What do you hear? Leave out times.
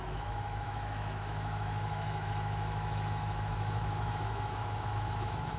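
Komatsu mini crawler bulldozer's diesel engine running steadily under load as it pushes soil, with a steady thin whine over the low engine drone.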